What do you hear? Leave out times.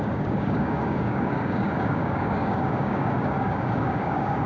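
MTR East Rail Line train running at speed, heard from inside the carriage: a steady, even rumble of wheels on rail with a faint steady hum.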